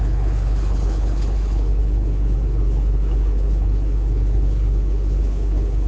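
Steady low hum and rumble of machinery running inside a food truck kitchen, with a faint hiss that fades about one and a half seconds in.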